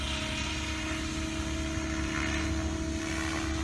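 Align T-Rex 700E electric RC helicopter in flight, its rotor and motor making a steady pitched whine at a raised idle-up headspeed.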